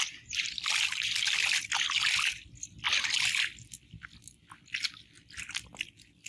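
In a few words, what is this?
fishing net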